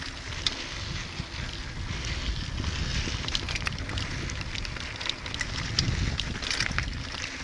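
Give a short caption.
Mountain bike rolling fast over a dirt and gravel trail: steady tyre noise with frequent sharp clicks and rattles from the bike over bumps.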